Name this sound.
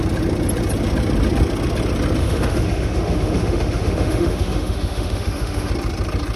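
tractor engine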